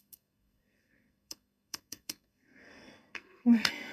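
Light, sharp clicks of tapping on vintage clip-on earrings with blue moulded stones, about eight scattered taps, to test what the stones are made of, which the owner takes for glass.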